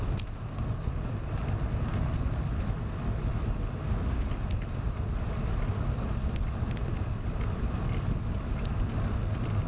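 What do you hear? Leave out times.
Wind buffeting the microphone of a bicycle-mounted camera while riding, over steady road rumble, with a few sharp ticks now and then.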